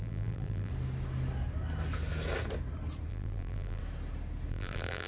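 A low, steady engine drone, with two short rustling noises about two and four and a half seconds in.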